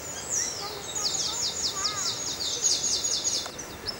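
A songbird singing outdoors: one high falling note, then a fast run of repeated high falling notes, about five a second, lasting nearly three seconds, over a steady background hiss.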